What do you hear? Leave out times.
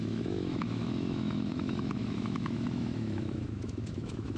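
Pit bike's small single-cylinder four-stroke engine under way on a dirt trail, its note rising and falling as the rider works the throttle.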